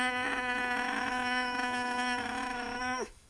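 A man's long wordless vocal cry, sliding up at the start and then held at one steady pitch, breaking off about three seconds in.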